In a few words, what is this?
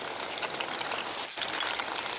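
water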